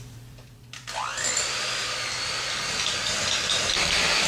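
Electric hand mixer switched on about a second in, its motor whine rising as it spins up and then running steadily as the beaters work through a block of cream cheese in a glass bowl. Scattered clicks join in near the end as the beaters knock against the bowl and the lumps.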